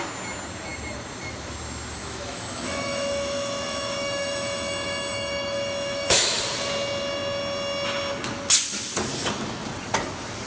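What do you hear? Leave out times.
Injection blow moulding machine running a two-cavity HDPE bottle cycle: a steady machine hum.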